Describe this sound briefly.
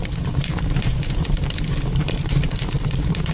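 Open fire burning: a steady low rumble of flames with frequent sharp pops and crackles scattered throughout.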